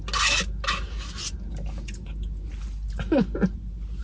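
Close-up eating sounds of wild rice soup taken from a plastic spoon: soft slurps and chewing in the first second and a half, two short falling hums a little past three seconds in, and a sharp lip smack near the end.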